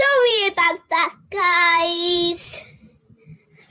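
A young girl singing unaccompanied: a falling phrase, two short notes, then one long held note of steady pitch about halfway through.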